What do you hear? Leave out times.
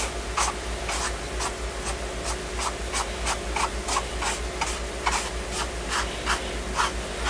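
Paintbrush strokes on canvas.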